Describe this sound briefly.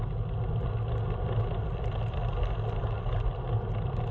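Steady low vehicle rumble with an even hum, unchanged throughout.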